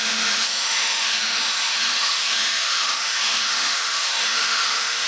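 Handheld power sander running steadily with a Scotch-Brite pad scrubbing over a fly-cut brass plate, taking off the fuzz left by the cutter. It makes an even hum under a strong hiss.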